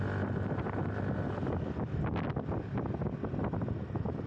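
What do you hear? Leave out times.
Yamaha motor scooter being ridden, its engine running with a steady hum under heavy wind buffeting on the microphone.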